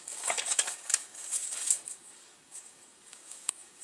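Paper pages of a spiral notebook being turned and handled: a run of rustles and crackles over the first two seconds, then a few separate sharp clicks.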